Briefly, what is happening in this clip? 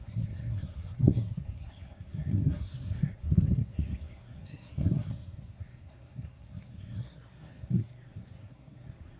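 Birds chirping in short high calls throughout, over irregular low thumps and rumbles.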